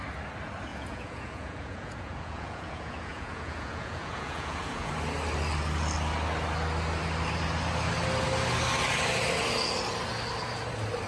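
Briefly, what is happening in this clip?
Road traffic on a city street: a steady wash of passing cars.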